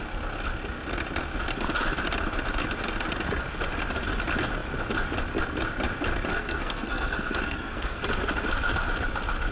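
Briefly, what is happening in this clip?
Summer toboggan sled running fast down a metal trough track: a continuous rolling rumble and rattle of the sled in the channel, with a steady hum running through it.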